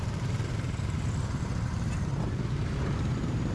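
Motorcycle and scooter engines running at low speed in a slow-moving group, a steady low rumble with road noise.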